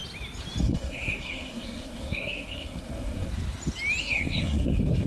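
Small birds chirping and singing in short, swooping notes. Under them runs a low, gusty rumble that jumps briefly about half a second in and builds to its loudest near the end.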